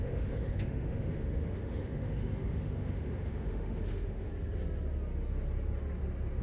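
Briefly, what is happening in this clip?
Volvo B7RLE single-decker bus's rear-mounted diesel engine and driveline heard from inside the saloon while driving.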